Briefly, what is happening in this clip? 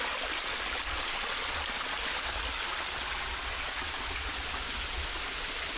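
Shallow stream flowing and trickling over rocks, with a low rumble underneath.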